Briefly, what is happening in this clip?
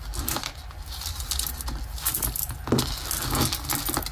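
Tangled necklaces of cord, metal chain and glass beads being worked apart by hand close to the microphone.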